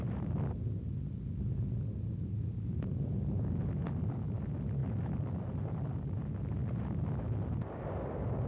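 Continuous deep rumble of an atomic bomb explosion, steady and low-pitched, with a few faint clicks over it.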